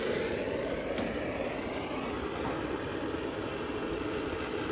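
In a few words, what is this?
brazing torch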